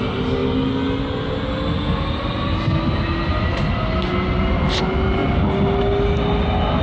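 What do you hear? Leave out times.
Amsterdam metro train heard from inside the car as it accelerates away from a station.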